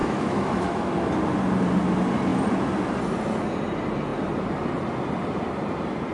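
Road traffic on a town street: a coach and cars driving past, a steady mix of engine and tyre noise that is loudest at the start and eases off.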